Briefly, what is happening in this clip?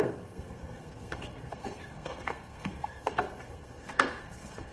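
Window trim being pressed and slid into its clips around a car's rear quarter glass: a string of irregular light clicks and taps.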